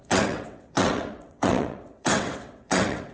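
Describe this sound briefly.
A hatchet chopping at old VCT vinyl floor tiles, its blade striking under and through them against the ceramic mosaic tile beneath to knock them loose.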